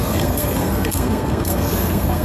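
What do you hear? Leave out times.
A person chewing a mouthful of Chick-fil-A fries, with small wet mouth clicks over a steady low room hum.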